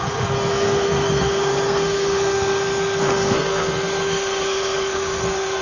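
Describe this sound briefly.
Milwaukee cordless drill mixer running steadily with a paddle in a bucket, mixing a batch of self-leveling underlayment as the powder is poured into the water: a constant motor hum.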